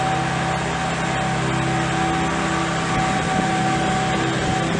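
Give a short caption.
Steady mechanical hum of a running machine, made of several fixed tones that hold at an even level, with a few faint clicks.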